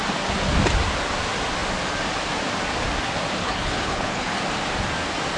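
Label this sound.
wind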